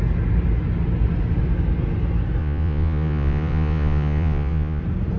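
Steady road noise heard inside a car cabin at highway speed: a low rumble of tyres and engine with a steady hum that grows a little stronger near the end.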